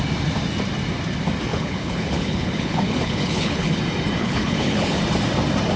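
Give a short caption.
A freight train's aggregate box wagons rolling past at close range with steady wheel and rail noise.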